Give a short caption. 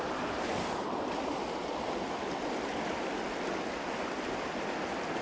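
Shallow stream rushing steadily over rocks.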